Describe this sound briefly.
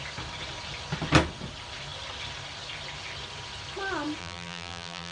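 Chicken wings deep-frying in hot oil in a cast iron skillet: a steady sizzle.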